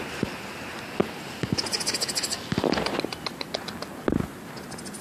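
Scattered knocks and thumps from a handheld camera being carried while walking, the loudest one about four seconds in. Two short runs of rapid high ticking come at about one and a half and four and a half seconds in.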